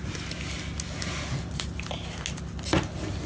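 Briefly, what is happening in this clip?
Foil wrapper of a Kinder Joy egg being peeled and crinkled by small fingers: faint rustling, with a few sharp clicks.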